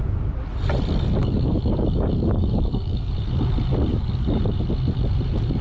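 Wind buffeting the microphone of a camera on a moving bicycle, with rumble and knocks from the tyres rolling over a bumpy path. A steady high-pitched buzz joins about a second in.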